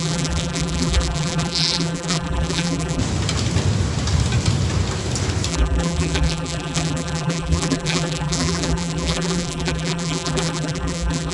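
Steady rain with drops pattering on nearby surfaces, over a low steady rumble. There is a brief higher sound about one and a half seconds in.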